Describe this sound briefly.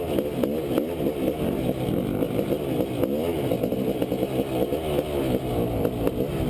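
2001 Honda CR500 two-stroke dirt bike engine running hard under the rider, its pitch rising and falling again and again as it revs up and the throttle is rolled off.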